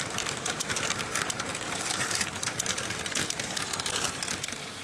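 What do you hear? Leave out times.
Märklin H0 model trains running on metal M-track: a steady, dense clicking and rattling of metal wheels over the rail joints and points, with the whir of the locomotives' electric motors.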